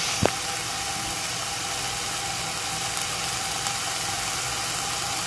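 Lion's mane mushroom pieces frying in oil in a hot nonstick pan: a steady sizzle, with a single sharp click about half a second in.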